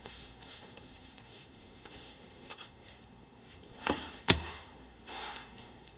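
Baseball trading cards being handled and flipped through one by one: soft slides and rustles of card stock, with two sharper clicks about three and a half seconds in and a brief swish just after.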